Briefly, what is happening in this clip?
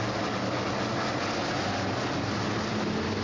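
A pack of stock-bodied dirt-track race cars running at racing speed, a loud, unbroken engine din with engine notes rising and falling as cars pass.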